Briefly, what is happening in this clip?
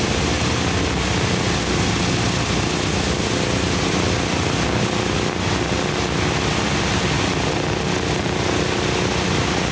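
Four Wright R-1820 Cyclone nine-cylinder radial engines of a B-17 bomber running together at idle, a loud, steady propeller-engine drone, warming up after a cold start.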